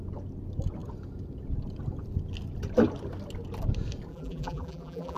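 Steady low rumble of a small fishing boat's engine running at idle, with light clicks as a hook and lure are worked free of a barracuda's mouth.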